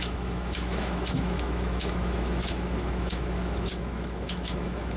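Sharp metal clicks and taps, roughly one every half second to second, as utensils work at raw burger patties on the metal top of a space heater. A steady low hum sits underneath.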